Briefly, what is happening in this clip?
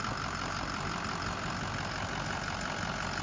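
Ford 6.0 L Power Stroke turbo-diesel V8 idling steadily under an open hood, with a steady high whine running through it.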